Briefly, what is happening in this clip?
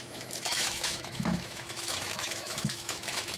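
Foil wrapper of a baseball card pack crinkling and tearing as it is opened by hand, in fairly quiet irregular bursts.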